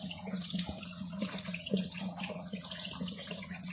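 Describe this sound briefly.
Steady rain falling and splashing on wet paving: a dense hiss of many small drops with a few sharper taps, over a low steady hum.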